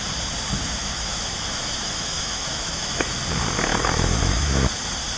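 A chorus of cicadas makes a steady, high-pitched hiss throughout. Just before the middle there is a single click, followed by a low rumbling noise lasting about a second and a half that cuts off suddenly.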